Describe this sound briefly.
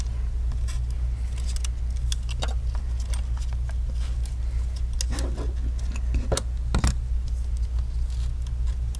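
Scattered small clicks and taps of laptop internals being handled as the motherboard and its cables are worked loose, over a steady low hum.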